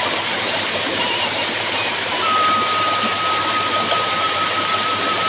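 Shallow rocky stream rushing steadily over stones. A thin, steady high tone joins about two seconds in and holds with a slight waver.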